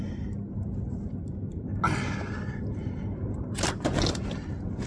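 A lively carp thrashing while being held, with a rustle about two seconds in and a few sharp slaps about four seconds in, over a steady low rumble.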